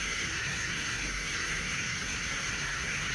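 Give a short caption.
Steady rush of wind noise from airflow buffeting the camera microphone on an SZD-9 Bocian glider in flight.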